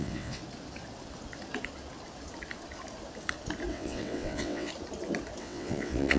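Distant thunder rumbling low, swelling loudest near the end, over rain with scattered sharp drips close to the microphone.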